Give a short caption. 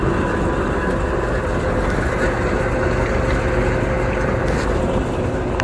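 Olive-green Russian off-road truck driving over a rough gravel track, heard from its open cargo bed: the engine runs steadily under a constant rattle and clatter of the body and metal railings.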